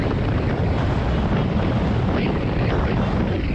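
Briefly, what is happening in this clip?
Yamaha XT250 Serow's single-cylinder engine running while the bike rides along, under a steady low rumble of wind and road noise.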